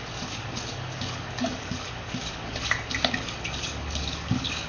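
White rice spirit pouring from a glass bottle into a large glass jar of peaches: a quiet steady trickle with a few brief ticks.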